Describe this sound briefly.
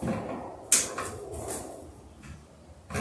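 Handling noises from electrical wiring work at a wall stud: rustling and scraping, with a few sharp clicks and knocks.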